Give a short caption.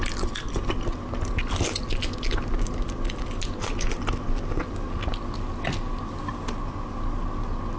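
Close-miked eating of whole raw shrimp in spicy marinade: shells and heads crunching and crackling between the teeth with wet chewing, and shells snapping as they are peeled by hand. A faint steady hum runs underneath.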